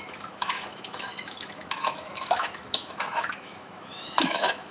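Thick homemade yogurt being tipped and scraped from a bowl into a cooked cornflour-and-milk cream, with soft wet plops and small knocks of the bowl against the mixing dish and whisk. The sound grows briefly louder near the end.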